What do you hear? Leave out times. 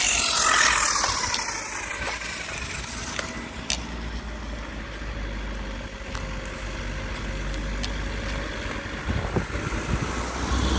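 WLtoys A959-B 1/18-scale electric RC car driving.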